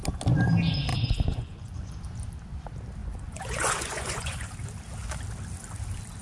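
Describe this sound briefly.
Water sloshing and lapping at a pond's edge over a steady low rumble.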